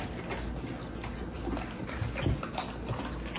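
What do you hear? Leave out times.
Two dogs eating from divided plates: wet licking and chewing, with scattered short clicks and knocks against the plates.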